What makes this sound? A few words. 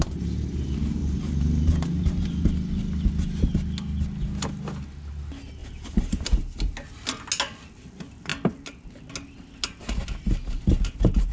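hand tool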